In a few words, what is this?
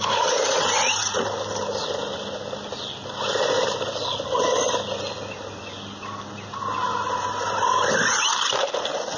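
RC truck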